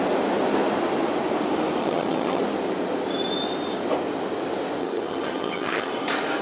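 Mizuma Railway 1000 series electric train, a stainless ex-Tokyu 7000 series set, rolling slowly along the platform with a steady rumble of wheels on rail. A brief high squeal sounds about two and a half seconds in, and a sudden loud hiss breaks in near the end.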